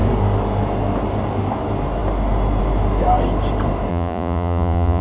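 Grocery store room tone: a steady low hum from refrigerated display cases and ventilation, with faint voices in the background.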